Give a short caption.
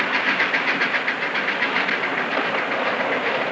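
Steam train running at speed, its wheels clattering over the rails in a fast, steady rhythm.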